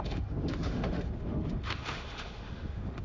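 Wind rumbling on the microphone over water lapping and splashing at the side of a kayak, with a few short splashes at the waterline as a skate is unhooked beside the hull, the strongest about two seconds in.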